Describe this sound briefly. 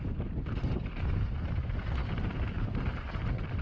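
Wind buffeting the microphone while a mountain bike rolls fast down a steep dirt trail, the bike rattling with scattered knocks over bumps.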